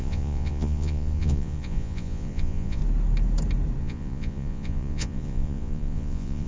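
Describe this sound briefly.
Car engine and tyre noise heard from inside the cabin, a steady low rumble.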